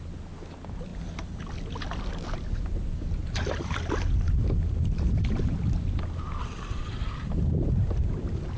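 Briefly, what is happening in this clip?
Wind buffeting the microphone over water splashing against a kayak's hull.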